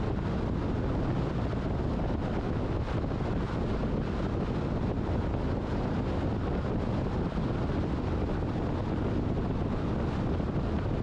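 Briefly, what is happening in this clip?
Steady wind and road noise of a car driving at highway speed, with wind buffeting the microphone.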